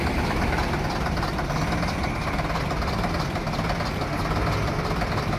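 Vintage London bus's diesel engine idling steadily.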